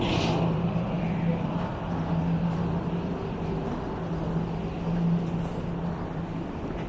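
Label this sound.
traffic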